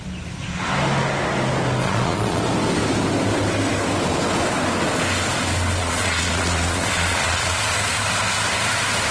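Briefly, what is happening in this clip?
Airbus C295's twin PW127G turboprop engines and propellers running loud on the landing roll.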